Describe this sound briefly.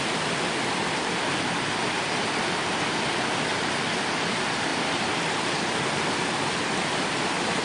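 Mountain stream rushing over and around boulders in small cascades.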